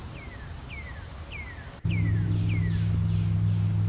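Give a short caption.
A steady high-pitched insect chorus of crickets.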